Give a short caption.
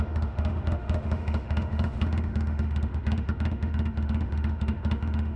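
Harley-Davidson Iron 883 Sportster's air-cooled V-twin running steadily through a Two Brothers Racing Comp S stainless 2-into-1 exhaust, with a bassy tone that is not sharp or raspy.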